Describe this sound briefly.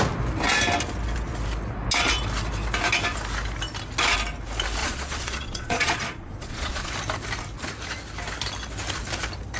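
Charcoal pieces clinking and clattering as they are dropped by hand into a metal chimney starter, in irregular handfuls.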